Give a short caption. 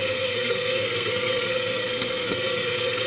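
Motorcycle engine idling steadily.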